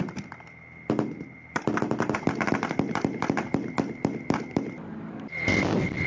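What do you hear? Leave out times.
Rapid rifle gunfire from M16-type rifles firing blanks: many quick shots in volleys with short lulls, over a steady high ringing tone.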